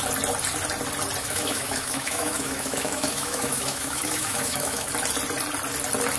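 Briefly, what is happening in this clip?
Water running steadily from a tap.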